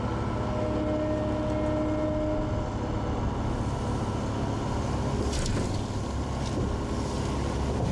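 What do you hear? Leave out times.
Kubota skid steer's diesel engine running while a bucket of dirt and weeds is tipped into a manure spreader.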